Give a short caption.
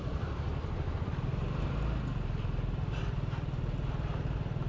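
Suzuki Gixxer SF 155's single-cylinder engine running steadily while riding, under wind and road noise.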